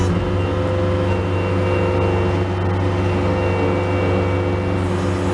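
Bobcat skid-steer loader's diesel engine running steadily while its bucket pushes snow, heard from inside the cab.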